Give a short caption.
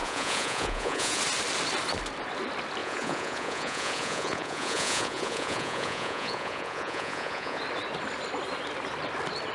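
Steady rush of river water flowing past.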